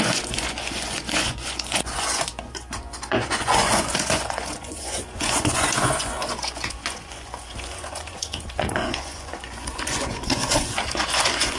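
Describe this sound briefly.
Crinkling and rustling of packing tape, plastic and paper wrapping as a cardboard parcel is opened by hand, with scattered small tearing and crackling noises.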